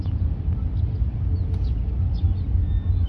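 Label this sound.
bird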